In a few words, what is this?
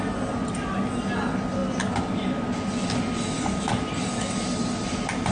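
room noise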